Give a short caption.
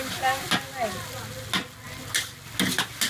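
Metal ladles scraping and clanking against a steel wok as noodles are stir-fried, with steady sizzling beneath.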